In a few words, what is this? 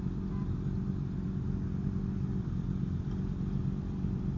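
motorcycle engine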